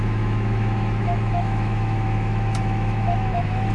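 1995 John Deere 8400 tractor's diesel engine running steadily under load while pulling a grain drill, heard inside the cab. A steady whine rides above the engine hum and dips briefly in pitch in two pairs.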